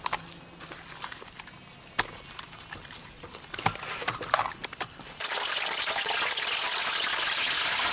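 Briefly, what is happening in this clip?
Knife chopping stingray on a wooden block in sharp separate knocks.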